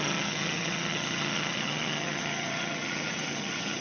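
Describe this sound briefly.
Farm tractor engine running steadily.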